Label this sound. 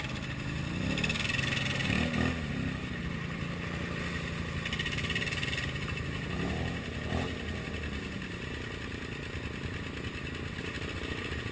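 ATV engine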